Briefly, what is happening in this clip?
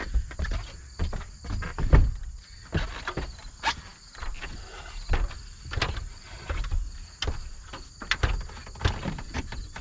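Irregular knocks and clunks of boots on ladder rungs and a wooden ladder bumping against the ladder and wall as it is carried up, over the steady high chirring of crickets.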